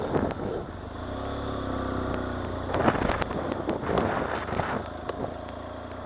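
Motorcycle riding along a road, heard faintly: a low steady engine hum with a few brief rushing bursts of noise over it.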